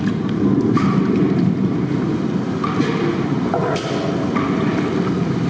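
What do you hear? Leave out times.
Hands mixing a large pot of wet, marinated raw chicken pieces, with a few brief sloppy bursts, over a steady low rumble.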